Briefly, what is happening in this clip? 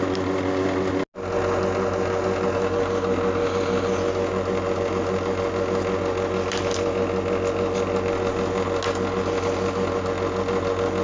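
Electric cooktop running with a steady electrical hum and whir. It sounds across several spliced takes, and a few light taps and scrapes come from the fuel being worked by hand.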